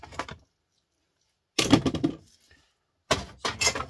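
Small scrap electric motors and transformers clattering together as they are handled and sorted on a metal-strewn workbench, in three short bursts, the middle one loudest.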